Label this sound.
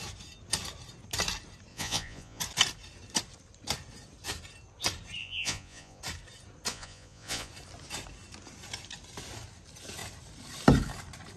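hoe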